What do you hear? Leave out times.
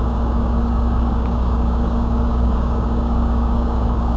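Mercedes-Benz Citaro C2 city bus engine idling steadily while the bus stands still.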